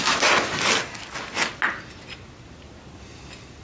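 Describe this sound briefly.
A gas burner roars steadily and loud.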